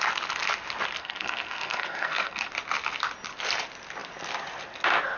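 Crinkling and rustling of plastic wrapping handled by gloved hands, irregular and crackly, with a louder rustle about five seconds in.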